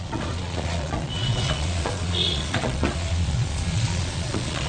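Mutton frying in its spice masala in a non-stick kadai, stirred and scraped with a wooden spatula, giving a few light knocks. A steady low hum runs underneath.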